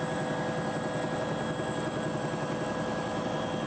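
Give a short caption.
Bell 212 helicopter in flight, its rotor and twin turbine engines running steadily, with a high, even turbine whine over the rotor noise.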